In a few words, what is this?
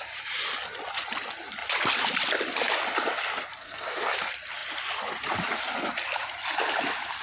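water splashing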